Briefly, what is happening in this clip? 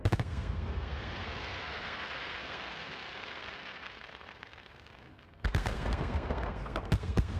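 Daytime fireworks display: rapid volleys of loud aerial shell bursts and bangs, the shells leaving coloured and white smoke.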